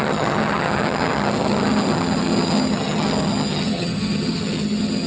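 TBS Discovery quadcopter's electric motors and propellers buzzing in flight, heard from its onboard camera, the pitch wavering slightly with throttle. A rush of wind over the microphone runs under it and eases off for a while past the middle.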